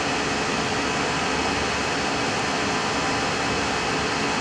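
Steady flight-deck noise of an Airbus A320 in the climb: an even rush of airflow, air conditioning and engine noise with a few faint steady tones, unchanging throughout.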